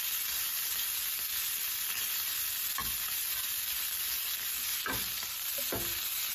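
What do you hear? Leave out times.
Ground pork and garlic sizzling in oil in a nonstick frying pan, a steady hiss, as a spatula stirs and scrapes through it with occasional short taps on the pan.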